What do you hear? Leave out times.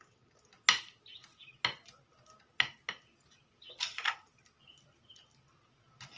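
Shrimp being mixed by hand into egg-and-flour batter in a ceramic bowl: irregular light clinks and knocks against the bowl, a few louder ones now and then.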